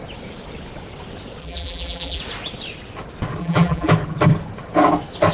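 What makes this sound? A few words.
food preparation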